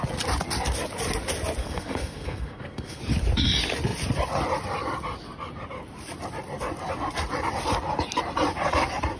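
A large mastiff-type dog panting close by, with rustling through the undergrowth and one louder rustling thump about three seconds in.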